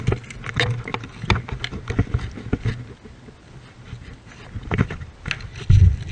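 Irregular knocks and taps on the wooden boards of a pier deck, with a heavy low bump a little before the end.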